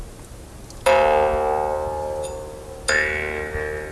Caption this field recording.
Jew's Harp in the little church of Biville, Zoom H6 + 4 microphones...